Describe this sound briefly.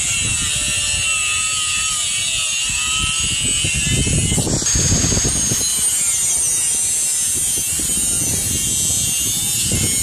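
Electric angle grinder with an abrasive disc cutting and grinding a forged steel axe head: a steady high whine whose pitch shifts as the disc bites into the steel.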